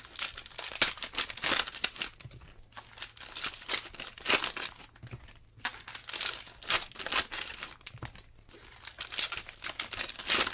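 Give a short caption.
Foil wrappers of Panini Unparalleled football card packs being torn open and crumpled by hand, in short crinkling bursts that come again and again.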